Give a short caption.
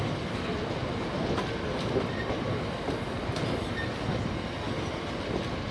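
A train running through the station, a continuous rumble of wheels on rails.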